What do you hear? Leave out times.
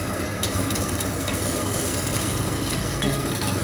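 Halved boiled eggs sizzling in oil on a flat iron griddle (tawa), with a metal spatula scraping and clicking against the iron.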